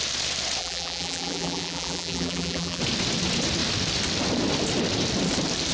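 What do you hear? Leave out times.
Steady heavy rain.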